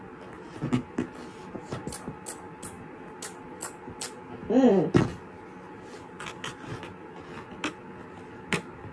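Light clicks and taps of small plastic toy erasers and their clear boxes being handled, scattered irregularly. About five seconds in, a short hummed voice sound rises and falls in pitch.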